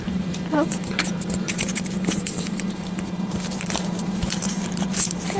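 Rustling and scattered clicks of a clip-on lapel microphone being handled and attached to clothing, over a steady low electrical hum.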